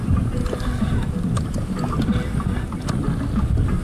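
Uneven low rumble of wind buffeting the microphone and water slapping against a small boat, with a few light clicks scattered through it.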